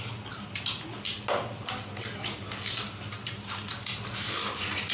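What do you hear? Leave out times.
Hands eating rice from stainless steel plates: scattered soft clicks, taps and scrapes of fingers on the metal, over a steady low hum in the room.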